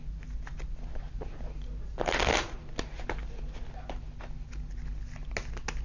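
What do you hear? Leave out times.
A deck of tarot cards being shuffled by hand: a quick run of soft card flicks and taps.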